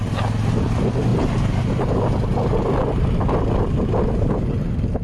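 ATV (quad bike) engine running as the quad pulls away across loose gravel, a steady low hum with heavy wind buffeting the microphone.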